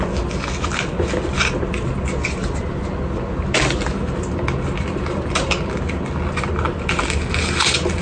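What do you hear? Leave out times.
Hands untying and opening a small cloth pouch: rustling and crinkling of the fabric, with scattered light clicks, as a metal padlock is taken out.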